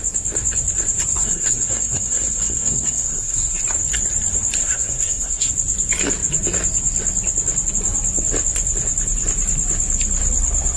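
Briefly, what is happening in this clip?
Eating by hand: fingers mixing rice and chicken curry on a plate, and chewing, with scattered small clicks and smacks. A steady high-pitched trill runs underneath.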